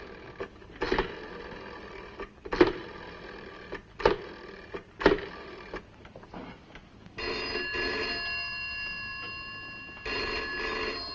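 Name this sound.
telephone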